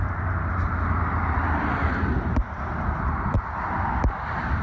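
Steady traffic noise from a busy multi-lane road, a constant rush with a low rumble. Three sharp clicks, the loudest sounds here, come in the second half, a little under a second apart.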